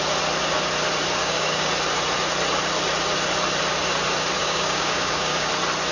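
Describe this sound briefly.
Lucas swingblade sawmill running steadily, its engine driving the circular blade as it saws lengthwise through a log. It is one continuous, even machine noise with no changes in pitch or load.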